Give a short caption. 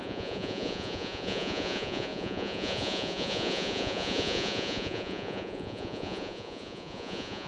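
Wind buffeting the microphone of a body-worn camera during a fast run down a snowy slope, with the scrape of the rider sliding over snow, rising and falling in waves.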